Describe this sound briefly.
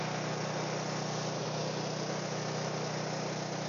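WEN 11000-watt generator's 457 cc engine running steadily, now that its stuck valve has been freed.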